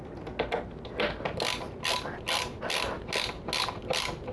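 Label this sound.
ratcheting screwdriver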